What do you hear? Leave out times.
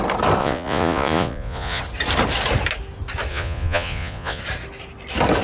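Thin black plastic seed-starting trays and cell inserts being handled and pressed together, crinkling and clacking in irregular bursts.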